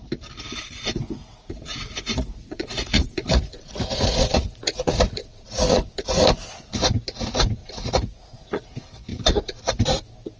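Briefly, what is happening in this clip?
Bench chisel paring beech by hand: a run of short, uneven scraping and slicing strokes as thin shavings come off the curved edges of a wooden plane body.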